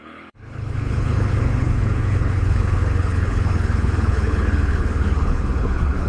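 Kawasaki motorcycle being ridden in traffic, its engine running steadily under wind rush on a helmet camera. The sound comes in suddenly about half a second in, after a brief gap.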